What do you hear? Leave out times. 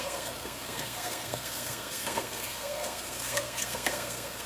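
Fingers kneading a small lump of flour dough in a small glass bowl: faint soft scratching and patting.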